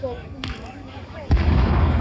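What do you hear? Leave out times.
Civil War field cannons firing blank charges.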